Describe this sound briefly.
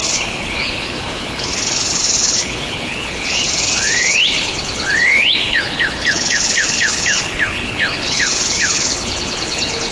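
Dawn chorus outdoors.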